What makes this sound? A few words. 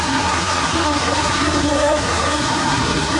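freight train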